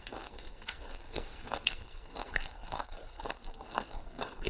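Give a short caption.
Close-miked eating: biting and chewing grilled sausages and mushrooms off wooden skewers, a continuous run of quick crunchy clicks.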